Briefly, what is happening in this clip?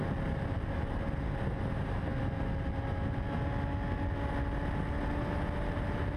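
Heavy wind rush over a helmet-mounted camera at highway speed, with a sport motorcycle's engine running at steady revs underneath.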